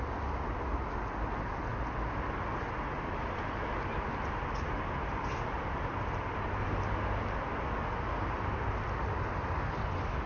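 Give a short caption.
Steady hum of city traffic, swelling slowly.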